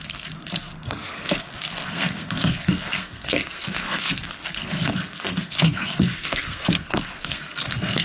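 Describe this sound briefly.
A plastic spoon stirring thick oatmeal in a plastic camping bowl, scraping and clicking irregularly against the bowl.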